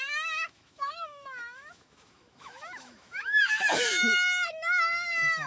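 A young child's high-pitched, wordless squeals: several drawn-out calls that bend up and down in pitch, the loudest and harshest about four seconds in.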